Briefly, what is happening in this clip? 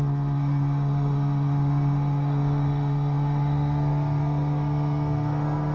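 Motorcycle engine running at a steady highway cruise.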